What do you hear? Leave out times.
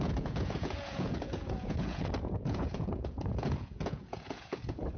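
Aerial fireworks bursting in rapid succession.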